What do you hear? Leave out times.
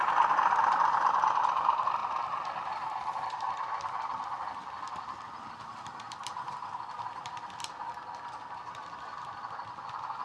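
Bachmann Class 40 model locomotive's Legomanbiffo DCC sound decoder playing a Class 40 diesel engine sound through a pair of 27mm round speakers.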